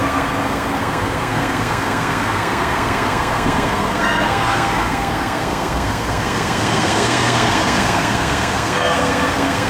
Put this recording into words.
standing in the hotel balcony. Easter evening. calling to mass